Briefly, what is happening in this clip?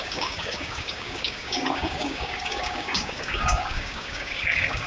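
Steady rain falling on a wet road, with the splash of many separate drops.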